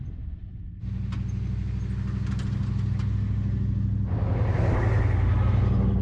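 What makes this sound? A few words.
van engine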